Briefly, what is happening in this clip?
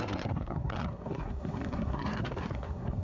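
Loud wind buffeting the microphone aboard a Bayliner Capri runabout underway at speed, over the rush of water and the drone of its 3.0 MerCruiser 135 hp engine.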